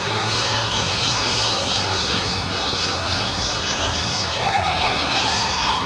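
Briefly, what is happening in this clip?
A siren wailing.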